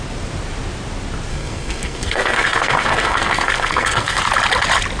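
Water splashing around an asp held by hand in shallow water during its release. After about two seconds of quiet comes a quick, irregular run of splashes lasting nearly three seconds, which then stops.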